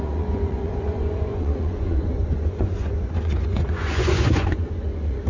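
Steady low hum with a faint steady tone. About four seconds in, a brief rustling scrape as a hand brushes the cardboard shipping box.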